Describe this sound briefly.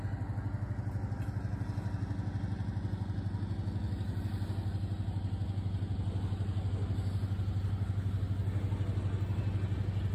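Diesel freight locomotive sounding its multi-note horn for a grade crossing in the standard crossing pattern, two long blasts, a short one and a long one, over the rumble of its engine.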